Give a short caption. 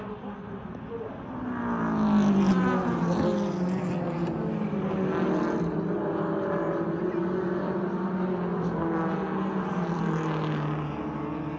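Oval-track race car engines running at speed.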